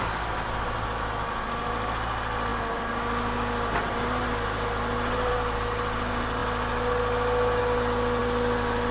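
Volvo EWR150E wheel excavator's diesel engine and hydraulics running, as the boom lifts and swings its rotary sweeper brush on the tiltrotator. Over a steady low hum, a steady whining tone sets in about two and a half seconds in and holds until near the end.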